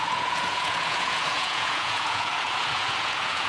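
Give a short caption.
Model train running on the layout: a steady electric-motor whine over the hiss and rattle of wheels on the model track as a train of tank wagons passes.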